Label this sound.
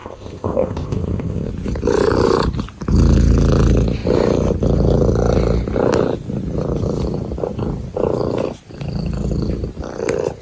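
cat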